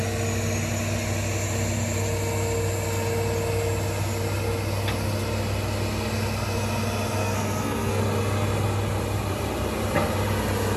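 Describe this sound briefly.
Hitachi ZX210LC-5G excavator's diesel engine and hydraulics running steadily under load as it digs and swings, with a low hum and a few sharp knocks.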